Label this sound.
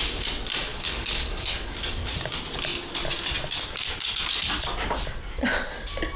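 dog claws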